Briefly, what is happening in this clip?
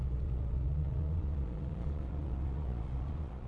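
Chevrolet big-block V8 of a 1971 Chevy pickup running as the truck drives, heard from inside the cab.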